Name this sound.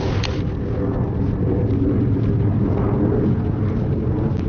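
wind noise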